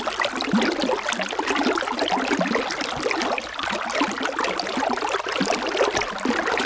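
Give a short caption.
Gentle lake waves lapping: a steady wash of many small splashes and trickles, even throughout with no single big wave.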